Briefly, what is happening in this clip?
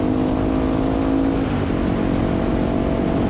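Yamaha WR250R's 250 cc single-cylinder four-stroke engine running under way. Its note dips briefly several times with throttle changes and climbs slowly in between, over a steady low noise.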